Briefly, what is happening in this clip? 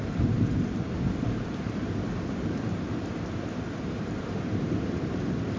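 Thunder rumbling low and continuously, swelling and fading several times, over steady rain.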